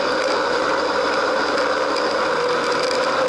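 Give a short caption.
Snowmobile engine and track running steadily at trail speed, heard from on board the machine, at an even loudness with no let-up.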